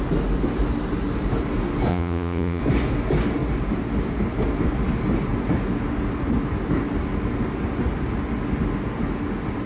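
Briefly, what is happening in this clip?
R62A subway train at a station.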